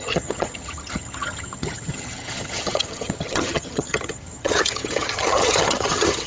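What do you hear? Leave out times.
Dry, coarse ground bait poured and shaken from plastic jars into a steel basin: scattered taps and knocks of the jars on the bowl.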